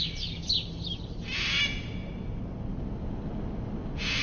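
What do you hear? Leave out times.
Quick run of bird chirps.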